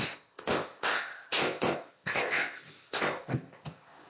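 Large Pelican 1620 hard plastic case being handled: a quick, uneven series of about eight sharp plastic knocks and clacks as its lid and latches are worked and the case is tipped onto its wheels.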